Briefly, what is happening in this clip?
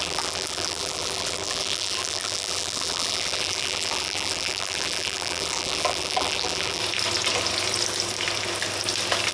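Egg-dipped bread slices sizzling steadily as they fry in oil in a nonstick frying pan, with scattered light clicks and scrapes of a metal spoon and spatula lifting and turning them.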